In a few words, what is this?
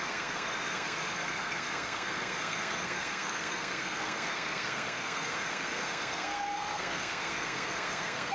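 steam locomotive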